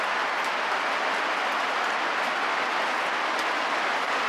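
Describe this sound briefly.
Steady hiss like falling rain, with a few light clicks and scrapes from a knife shaving curls off a sycamore stick.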